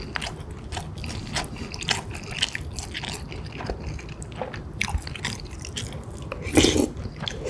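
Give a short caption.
Close-miked eating sounds: a person biting and chewing a mouthful of pork kimchi stew and rice, with many small wet mouth clicks.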